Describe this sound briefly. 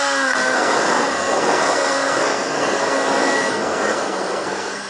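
Polaris Pro-RMK snowmobile's two-stroke engine running hard in deep snow, its pitch dropping and climbing again and again as the throttle is worked.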